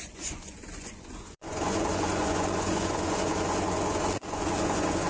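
Tractor diesel engine running steadily at an even speed. It comes in abruptly about one and a half seconds in, with a brief break about four and a half seconds in.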